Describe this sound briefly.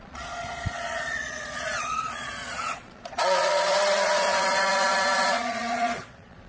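Battery-powered handheld strapping tool working a plastic strap around a bale.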